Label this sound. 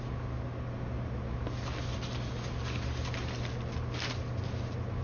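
hum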